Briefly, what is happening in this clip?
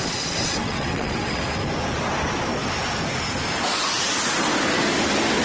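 Jet engines on a carrier flight deck, heard over several cut-together takes: F/A-18 Hornet-family jets running with a steady high-pitched turbine whine.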